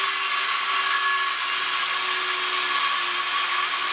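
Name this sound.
circular saw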